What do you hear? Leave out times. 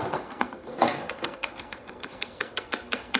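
Small plastic Littlest Pet Shop figures tapped and hopped along a stone countertop: a string of irregular light clicks and taps, coming in quick clusters.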